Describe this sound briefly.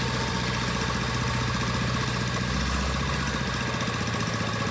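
Engines of a rice combine harvester and a tractor hauling rice sacks, running steadily with a constant hum.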